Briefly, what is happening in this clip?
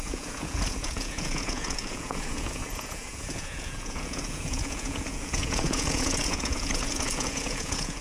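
Steel hardtail mountain bike (Commencal Meta Cromoly) ridden fast down a dirt trail. Wind buffets the camera's microphone with a rough, uneven rumble over the tyres rolling on the dirt and a constant clatter and rattle of the bike over the bumps.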